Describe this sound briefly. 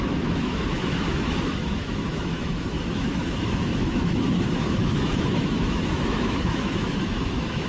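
Sea surf washing onto the shore with wind buffeting the microphone: a steady rushing noise with heavy low rumble.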